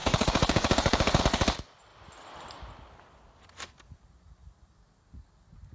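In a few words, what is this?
submachine gun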